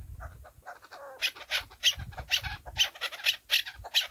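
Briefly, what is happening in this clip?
Chukar partridges calling.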